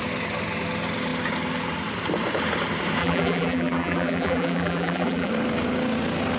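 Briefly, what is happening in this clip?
Diesel engine of a hydraulic excavator running steadily under load as it digs and swings a bucket of limestone spoil.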